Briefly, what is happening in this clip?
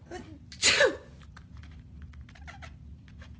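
A cat gives one short rising chirp.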